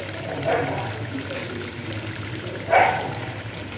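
Tomato sauce being squeezed from a plastic bottle into a wok of chicken, over a low steady hum. A single short, sharp sound about three seconds in is the loudest thing heard.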